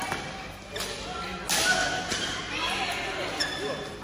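Badminton rackets striking the shuttlecock several times in a doubles rally, the sharpest hit about one and a half seconds in, with voices around the hall.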